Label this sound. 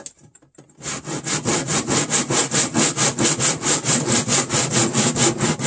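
hand saw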